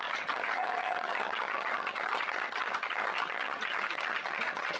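A small group of people applauding, many hands clapping in a dense, irregular patter.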